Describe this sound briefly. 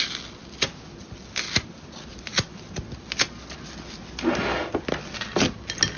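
Slime being squeezed, stretched and torn apart by hand, a dense run of irregular crackles and pops.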